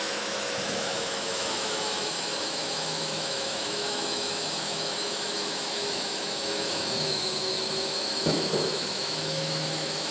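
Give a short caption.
Long-reach pole drywall sander running steadily as it sands plastered wall joints, together with the dust-extraction vacuum on its hose; a steady whine whose pitch drifts slowly up and down.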